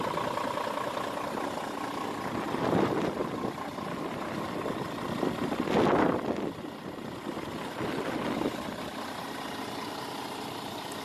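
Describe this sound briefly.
Scania R450 tractor unit's diesel engine idling steadily.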